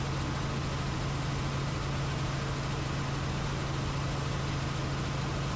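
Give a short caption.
Light helicopter's engine and rotor noise heard inside the cabin: a loud, steady drone with a strong low hum.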